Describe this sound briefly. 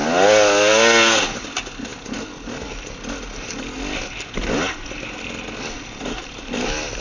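Off-road dirt bike engine revving up and down over and over as it is ridden along a trail.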